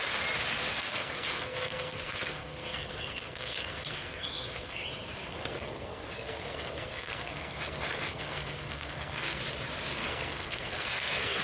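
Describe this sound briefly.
Soft, irregular rustling and crinkling of a plastic bag and leafy plants as wild leeks are pulled from the ground and bagged.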